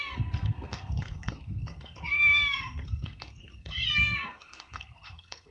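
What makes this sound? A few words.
cat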